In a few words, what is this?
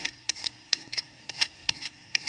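knife scraping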